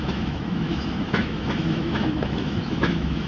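Steady low rumble of room noise with a few faint taps between about one and a half and three seconds in, likely bare feet stepping on judo tatami mats.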